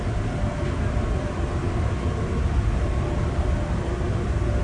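Steady low rumble of a passenger train running along the track, heard from inside the carriage, with a faint steady hum above it.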